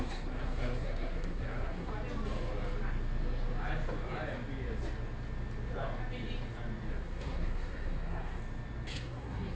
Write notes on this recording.
In a restaurant, Air-conditioning noise, Sony PCM D50 + Soundman OKM II